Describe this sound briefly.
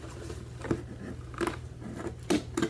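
Scissors snipping through a doll box's plastic and cardboard packaging, with irregular clicks and crinkles as the packaging is handled.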